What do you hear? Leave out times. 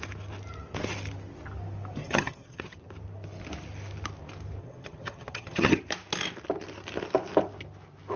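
Metal fork stirring and beating cake batter in a ceramic bowl. A few scattered clinks and scrapes come first.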